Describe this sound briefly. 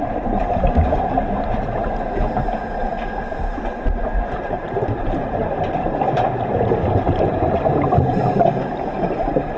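Muffled underwater noise heard from a camera submerged in a swimming pool: a steady, low rush of water.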